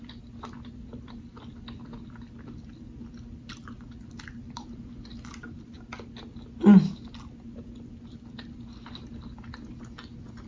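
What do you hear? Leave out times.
Close-miked chewing of a mouthful of rice and shrimp masala: soft, wet mouth clicks and smacks.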